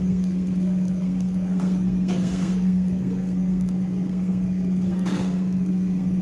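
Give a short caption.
Whole spices frying in hot oil in a large stainless steel pot, a steady sizzle, over a steady low hum.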